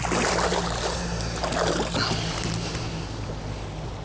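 Water splashing and sloshing in short irregular bursts as a hooked fish is fought at the side of the boat, over a steady low hum.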